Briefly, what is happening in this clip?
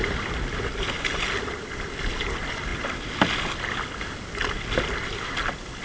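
Kayak paddle strokes in choppy sea water.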